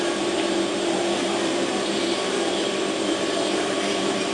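Steady background hum with hiss, holding a few fixed low tones at an even level.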